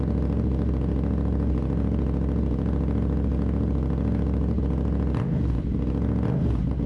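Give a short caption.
KTM 790 Duke's parallel-twin engine starting up and idling steadily through a freshly fitted Austin Racing RS22 titanium aftermarket exhaust.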